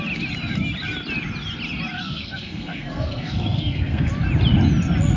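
Wild birds calling over open water: many short chirps and whistles scattered throughout, over a low steady rumble.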